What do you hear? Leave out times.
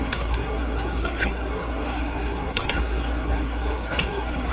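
A person chewing food with lips closed, soft wet mouth clicks scattered throughout, over a low steady hum.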